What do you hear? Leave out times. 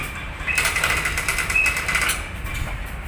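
Rapid metallic rattling and clicking with a few brief high squeaks, over a steady low hum.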